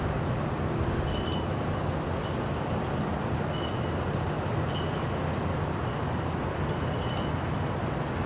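Steady low rumble of an approaching diesel freight locomotive mixed with cars driving across a level crossing, with birds chirping faintly over it.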